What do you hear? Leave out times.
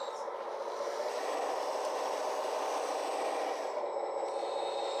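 Radio-controlled scale Komatsu WA470 wheel loader driving on a concrete floor with a load of pipes on its forks.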